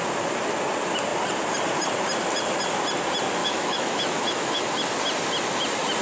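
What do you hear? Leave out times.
Steady wash of shallow surf on a sandy beach. Over it are two runs of quick, high, repeated bird calls.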